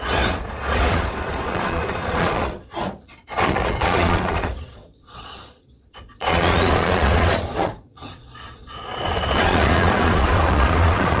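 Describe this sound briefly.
RC snowmobile's servos and brushless drive motor running in short stop-start bursts of mechanical whirring, some carrying a high whine, as the split track suspension tilts and the track turns.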